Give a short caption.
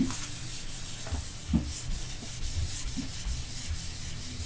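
A cloth eraser rubbing fluorescent marker off a glass lightboard: a continuous rubbing swish that swells and eases with each wiping stroke, with a few brief sharp squeaks or clicks.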